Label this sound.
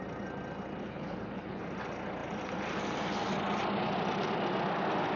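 drilling rig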